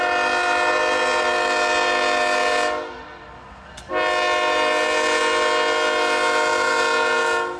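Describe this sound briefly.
Norfolk Southern diesel locomotive's multi-note air horn blowing the grade-crossing signal: two long blasts, a short one.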